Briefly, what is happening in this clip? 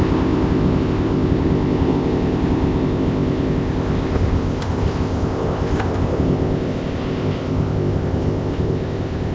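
Heavy surf breaking and washing over rocks, with wind buffeting the microphone.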